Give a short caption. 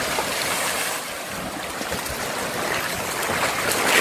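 Sea water lapping and wind buffeting the microphone.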